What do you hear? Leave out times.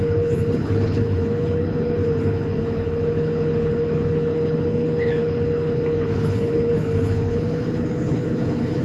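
Hidromek HMK 102S backhoe loader's diesel engine running steadily under load while the rear backhoe digs and dumps soil, heard from inside the cab, with a steady high-pitched whine over the engine.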